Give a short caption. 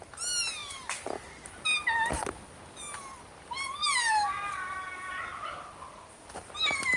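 Kittens mewing again and again, a string of short, high calls that mostly fall in pitch.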